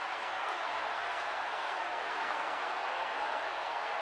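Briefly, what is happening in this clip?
A congregation praying aloud all at once, their many voices merging into a steady wash of sound with no single voice standing out.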